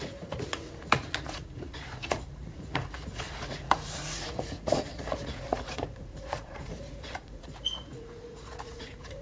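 Pages of a spiral-bound paper sketchbook handled and turned by hand: faint, scattered paper rustles and light taps over a low steady hum.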